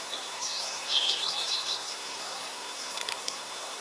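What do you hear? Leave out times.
Songbirds chirping and trilling in quiet riverside ambience.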